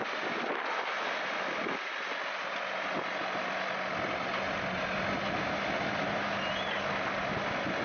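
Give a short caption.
ACE backhoe loader's diesel engine running under load while the backhoe arm digs, with a steady hum that dips and rises a little in pitch as the hydraulics work. Scattered knocks from the bucket and arm.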